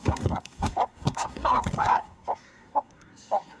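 Aseel rooster giving short, harsh squawks and clucks in quick succession, thinning to a few single calls in the second half. The owner says the moulting bird is in discomfort.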